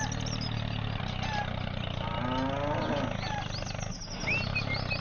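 A cow mooing once, a pitched call about two and a half seconds in that rises and then falls, over a steady low engine hum, with birds chirping here and there.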